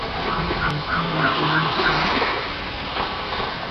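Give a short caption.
Sea water washing and lapping at the shore, with wind rumbling on the microphone.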